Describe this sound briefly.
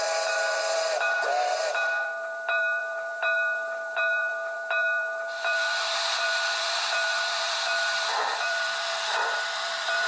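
Steam-locomotive sounds from the ESU LokSound sound decoder in an HO Erie Triplex 2-8-8-8-2 model.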